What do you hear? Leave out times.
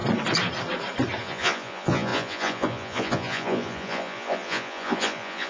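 Irregular light knocks, clicks and rubbing from the floatplane's hull and fittings as it is handled with its engine stopped.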